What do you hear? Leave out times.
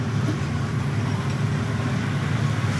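Heavy semi-trailer trucks driving past close by: a steady low engine rumble with continuous tyre and road noise.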